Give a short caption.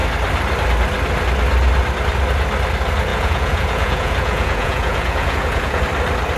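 Mercedes-Benz 2628 K 6x6 truck's V8 diesel engine idling steadily.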